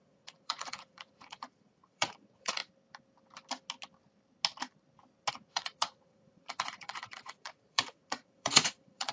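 Typing on a computer keyboard: irregular keystrokes in short runs separated by brief pauses.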